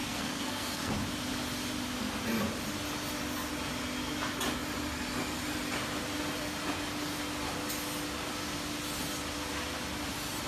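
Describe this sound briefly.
250-ton hydraulic press running.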